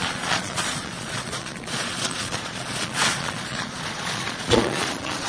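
Scattered rustling and soft knocks of rhesus macaques moving through dry brush while they eat watermelon pieces.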